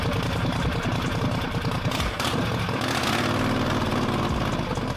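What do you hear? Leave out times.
Performance-built Predator 670cc V-twin engine running loud through open straight headers on a bench, with its throttle worked by hand at the cable.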